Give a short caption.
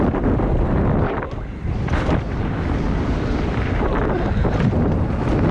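Wind buffeting an action-camera microphone on a fast e-mountain-bike descent, over a steady rumble of tyres on the trail.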